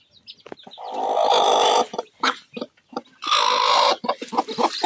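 Broody hen giving two drawn-out, harsh calls about two seconds apart, with short clicks between them, the protest of a sitting hen disturbed by a hand reaching under her on the eggs.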